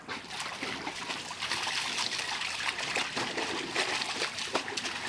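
Water splashing and sloshing as a large dog wades and paws in a shallow kiddie pool, getting more vigorous about one and a half seconds in.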